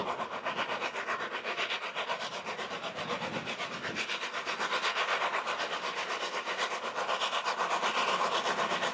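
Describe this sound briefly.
Steam tank locomotive, the LSWR M7 0-4-4T, working hard with a passenger train: a steady beat of exhaust chuffs with hiss and wheels on rail, growing louder as it approaches.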